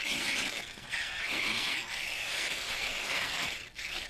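Radio-controlled off-road car's motor and drivetrain buzzing as it climbs a loose dirt slope, the sound swelling and fading with the throttle, with a short dip near the end.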